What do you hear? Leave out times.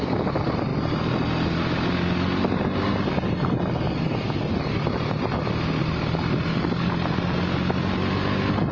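KTM Duke 250's single-cylinder engine running on the move, its note rising and falling gently a few times, with wind and road noise on the microphone.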